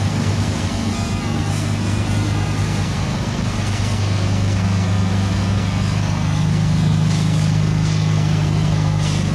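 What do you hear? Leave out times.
A steady low motor drone that rises and falls slightly in pitch, with a few faint ticks.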